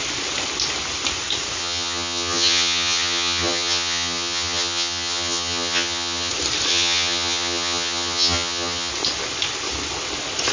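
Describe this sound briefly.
Chicken kabab pieces deep-frying in hot oil in a kadai: a steady sizzle with frequent sharp pops and crackles.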